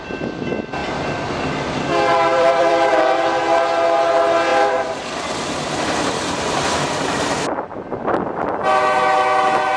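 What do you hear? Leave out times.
Diesel locomotive air horns sounding a series of long blasts, the loudest thing throughout, over the running of the engines and the noise of the train passing. The sound changes abruptly several times where separate clips are joined.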